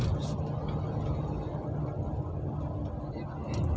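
Steady low rumble of road and engine noise inside a vehicle driving along a highway.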